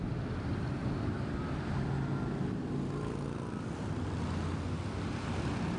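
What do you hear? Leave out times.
Steady highway traffic with the dense rumble of a long column of motorcycles passing.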